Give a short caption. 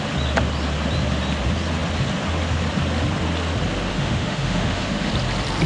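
Steady rush of water along the hull of a small aluminium boat moving across the water, with a few faint ticks.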